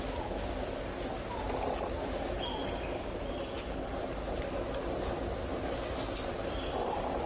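Forest ambience: a steady low hiss and rumble with scattered short, high bird chirps and whistles, one a falling whistle about five seconds in.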